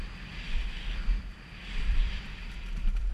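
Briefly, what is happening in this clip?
Wind buffeting a helmet-mounted camera's microphone as a mountain bike, a Kona Process 167, rolls fast down a dirt trail, with a steady rush of tyre and trail noise.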